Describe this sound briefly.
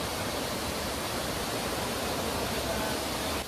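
Steady rush of water from a rocky stream, an even hiss with no separate events.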